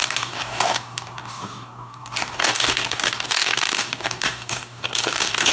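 Glued cardboard blind box being forced open by hand. Scattered clicks and scrapes come first, then from about two seconds in a stretch of dense crinkling and tearing of the packaging.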